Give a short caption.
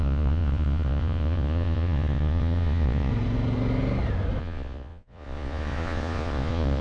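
Honda Africa Twin's parallel-twin engine running under way on a dirt road, its pitch rising and falling with throttle and gear changes.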